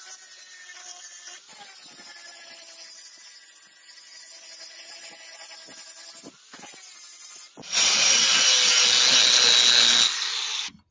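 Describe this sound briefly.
Angle grinder running with its abrasive disc on a steel knife blade, in several short segments.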